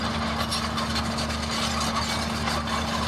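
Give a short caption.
Komatsu D31A crawler bulldozer's diesel engine running steadily under working load, a constant drone with a rough mechanical rattle over it.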